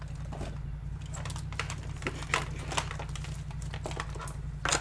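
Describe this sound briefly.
A steady low hum with irregular sharp clicks and taps over it.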